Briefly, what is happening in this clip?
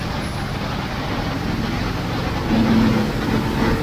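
Steady low rumble of a moving vehicle.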